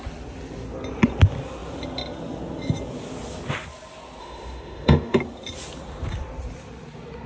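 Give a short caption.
Porcelain toilet tank lid being handled, clinking against the ceramic cistern.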